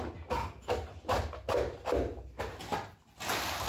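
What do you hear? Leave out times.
A trowel scraping plaster in a shallow bowl in short repeated strokes.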